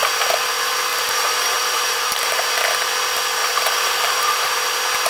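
Screws being driven out of a mini PC's cooling fan assembly with a screwdriver: a steady hum and noisy whir with light clicks and scrapes of metal and plastic, cutting off abruptly near the end.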